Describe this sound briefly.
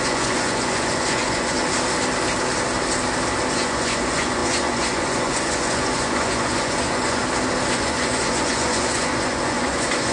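Steady machine hum at an even level, with a constant low tone and a few faint ticks over it.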